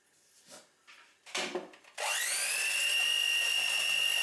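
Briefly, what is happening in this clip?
Electric hand mixer with dough hooks running in a stiff flour-and-water dough in a steel bowl.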